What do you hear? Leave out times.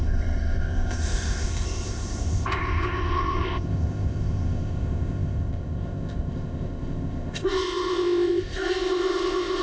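HBU20 diesel-electric locomotive running steadily, heard from inside the cab over the track noise.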